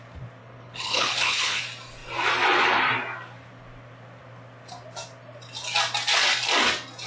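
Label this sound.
card pack wrapper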